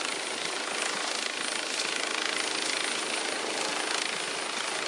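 Turbine helicopter hovering low overhead, its rotor and engine noise steady throughout.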